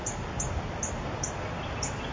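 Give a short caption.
Outdoor ambience with a steady noise haze and occasional low rumbles.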